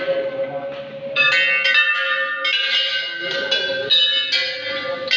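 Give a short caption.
Hanging brass temple bells struck over and over by many hands, with rapid, irregular clangs whose ringing overlaps into a continuous peal. A steady hum lies underneath.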